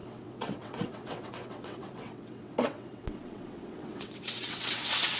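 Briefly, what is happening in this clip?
Chef's knife chopping garlic cloves on a plastic cutting board.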